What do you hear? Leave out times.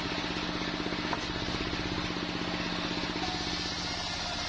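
Homemade circular saw bench, driven by a belted engine, ripping Jenitri wood boards.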